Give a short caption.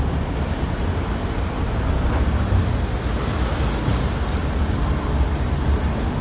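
Outdoor city street ambience: a steady wash of passing traffic.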